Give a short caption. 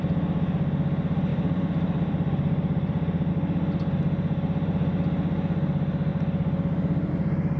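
Diesel train's engine working steadily under load on a long climb, heard from inside the carriage.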